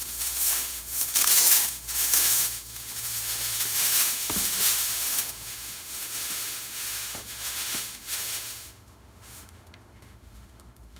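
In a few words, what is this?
tissue paper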